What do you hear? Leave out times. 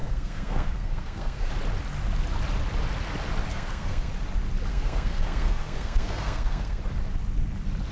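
Steady low drone of a formation of light aircraft engines passing overhead, mixed with gusty wind noise on the microphone.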